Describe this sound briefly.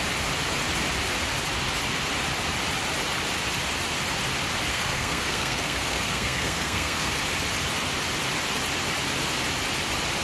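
Heavy rain mixed with small hail pouring down: a loud, steady hiss.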